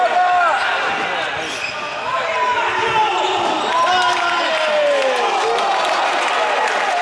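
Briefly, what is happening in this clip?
Futsal play on an indoor wooden court: many short rubber-shoe squeaks sliding up and down in pitch as players turn and stop, with sharp ball kicks and players' shouts.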